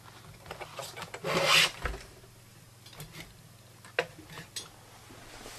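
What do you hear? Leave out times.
Steel chassis of a vintage Cossor valve radio being handled and turned over on a wooden workbench: scattered light clicks and knocks.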